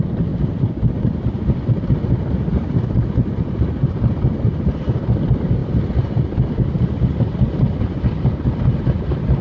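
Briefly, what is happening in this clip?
Low engine-like rumble with a steady, fast pulsing beat that runs on without a break.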